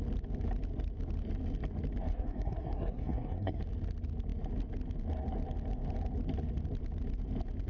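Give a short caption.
Wind buffeting the microphone: a steady, heavy rumble with no break.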